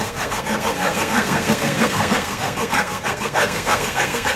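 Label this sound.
saw and drill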